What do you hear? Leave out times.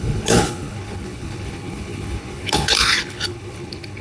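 A spoon stirring chunks of pork in soy-sauce liquid in a metal pot, knocking against the pot.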